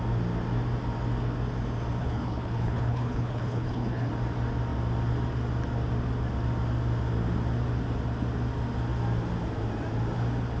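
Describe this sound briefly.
Steady city street traffic noise with a constant low hum and an even wash of sound; no single passing vehicle or other event stands out.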